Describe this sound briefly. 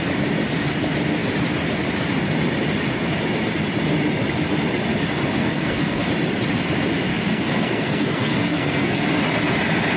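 Freight train of open-top wagons rolling past a level crossing.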